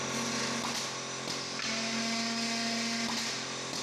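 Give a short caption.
Automatic beehive-frame drilling machine running with several drills at once.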